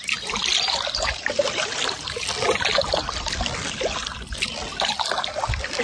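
Water trickling and dripping with small splashes as kayaks are paddled: an irregular patter from the paddle strokes and water moving around the hull.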